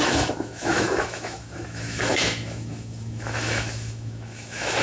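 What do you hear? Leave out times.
Scattered light knocks and scuffs.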